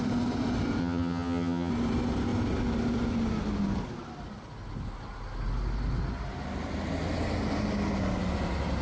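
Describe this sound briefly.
Foton FL958G wheel loader's diesel engine running under load, revving up and dropping back several times as the machine drives and works its bucket.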